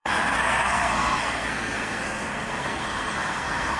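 Road traffic on a city boulevard: a steady rush of car engines and tyres on asphalt as cars drive past, a little louder in the first second or so.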